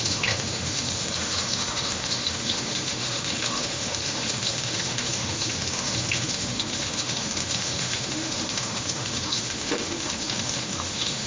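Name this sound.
frying food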